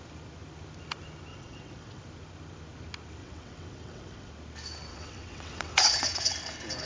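A putted golf disc hitting the chains of a disc golf basket near the end, the metal chains rattling and jingling loudly as the putt goes in.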